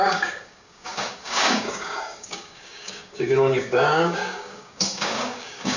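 A man's voice, indistinct, just after the start and again about three and a half seconds in, with a short scraping noise of bench work in between and a sharp tick near the end.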